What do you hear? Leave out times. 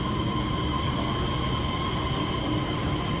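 TRA EMU3000 electric multiple unit at an underground platform, first standing with a steady hum.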